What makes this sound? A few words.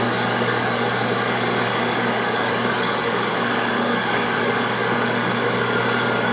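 CB radio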